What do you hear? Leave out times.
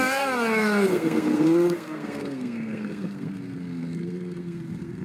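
Turbocharged Ski-Doo Summit 800 snowmobile's two-stroke twin revving up and down as it is ridden around, its pitch repeatedly rising and falling.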